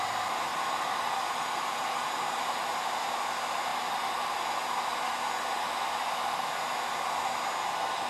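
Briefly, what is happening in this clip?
Handheld electric heat gun running steadily at full blow, heating adhesive-lined heat-shrink tubing over a battery cable splice: an even rush of air with a faint motor whine.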